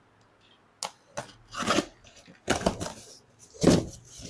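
Utility knife cutting through packing tape on a cardboard carton, then the cardboard flaps being pulled open: a sharp click about a second in, then several short scraping and rustling strokes, the loudest near the end, running into a rustle of cardboard and packing.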